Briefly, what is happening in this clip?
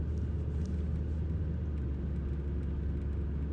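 Car interior road noise while driving: a steady low rumble of engine and tyres heard from inside the cabin.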